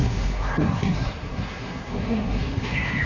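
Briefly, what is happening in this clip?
Small birds chirping, a few short falling calls repeated several times, over a steady low background rumble.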